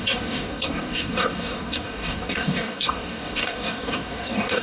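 Footsteps on a dirt path: soft, crisp scuffing steps, about two a second.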